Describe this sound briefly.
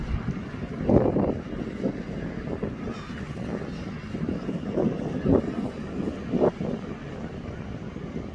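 Wind buffeting the microphone over a steady low rumble of open-air harbour ambience, in irregular gusts.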